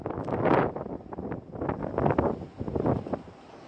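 Wind gusting over the phone's microphone in uneven surges, easing off near the end.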